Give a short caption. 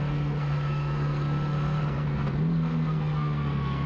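Audi S2-R Quattro race car's turbocharged five-cylinder engine under racing load.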